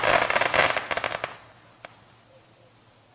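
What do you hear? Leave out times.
Fireworks exploding in clusters of loud bangs and crackles.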